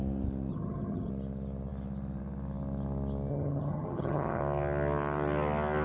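Single-engine propeller plane flying aerobatics overhead, its engine giving a steady pitched drone that grows louder and brighter about four seconds in as the plane comes nearer.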